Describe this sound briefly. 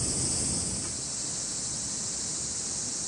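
Steady high-pitched chorus of summer insects, cicadas and crickets, droning without a break.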